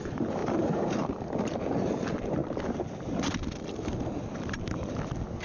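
Footsteps crunching over snow-crusted ice, with scattered sharp taps of a steel ice spud bar against the ice, and wind on the microphone.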